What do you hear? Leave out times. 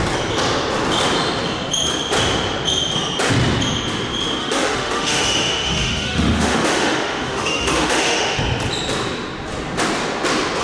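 Squash rally: the ball cracking off rackets and thudding against the court walls, with sneakers squeaking on the wooden floor, all echoing in the enclosed court.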